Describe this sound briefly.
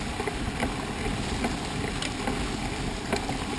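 Steady noise of a mountain bike being ridden over a trail.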